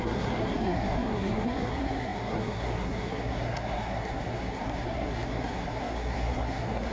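2004 Payne teardrop 3.5-ton central air conditioner condenser running steadily: its Copeland reciprocating compressor hums under the even rush of the condenser fan.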